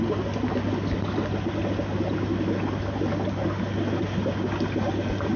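Aquarium water bubbling and trickling in small irregular gurgles over a steady low hum.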